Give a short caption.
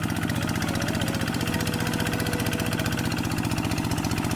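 Two-wheel hand tractor's single-cylinder diesel engine running steadily as the tractor ploughs a flooded rice paddy on its steel cage wheels, growing slightly louder as it comes closer.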